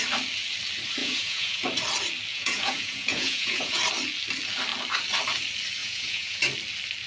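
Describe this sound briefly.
Pork pieces frying in a metal wok: a steady sizzle, with a metal spoon scraping and knocking against the pan as the meat is stirred.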